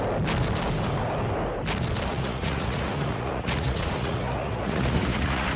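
Artillery fire from field guns, starting abruptly: about five sharp shots roughly a second apart over a continuous rumble of gunfire.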